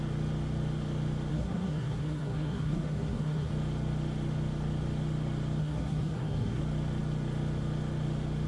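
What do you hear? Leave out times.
Large portable generator engine, a 14,500-watt Westinghouse, running steadily at a constant pitch with an even hum.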